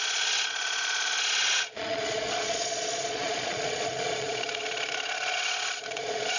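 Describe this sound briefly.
Spindle gouge cutting a decoration into a cherry bowl spinning on the lathe: a continuous scraping hiss with a steady tone underneath.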